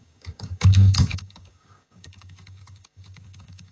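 Computer keyboard typing: faint, quick keystrokes, mostly from about two seconds in, with a brief spoken word about a second in.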